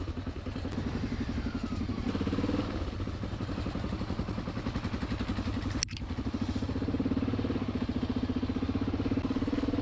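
Enduro motorcycle engine running at low speed on a dirt trail, its pulsing note firming up and holding steady from about five and a half seconds in. A single sharp click comes just before it steadies.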